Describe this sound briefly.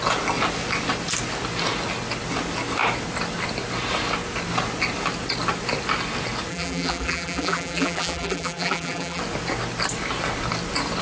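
Chewing and biting into fried chicken wings, with irregular wet mouth clicks and lip smacks.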